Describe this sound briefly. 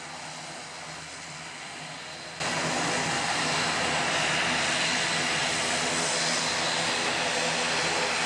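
Dornier 328 turboprop engines running with propellers turning: a loud, steady turbine whine and hiss over a low drone of propeller tones.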